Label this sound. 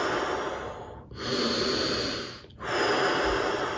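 breathing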